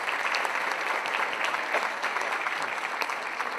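Audience applauding in a large hall, steady clapping from many hands that tapers off near the end.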